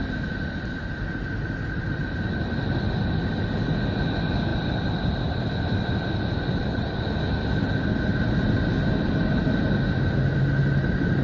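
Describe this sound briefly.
The "sound of Neptune": spacecraft radio-emission data converted to audio. A steady low rush of noise with two thin, steady high tones above it, slowly growing louder.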